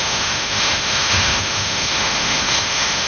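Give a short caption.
CNC laser cutting machine cutting brass sheet: a loud, steady hiss of assist gas jetting from the cutting nozzle, with a low steady hum underneath.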